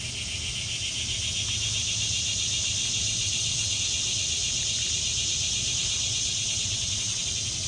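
A high, fast-pulsing insect buzz, holding steady, over a low constant rumble.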